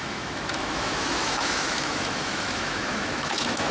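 Street traffic noise, a steady hiss that swells slightly, with a single click about one and a half seconds in and a quick cluster of clicks about three and a half seconds in.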